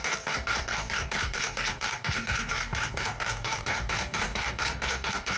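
A fork beating two eggs with vanilla powder in a plastic bowl by hand, clicking rapidly and regularly against the bowl as the eggs are whipped until foamy with small bubbles.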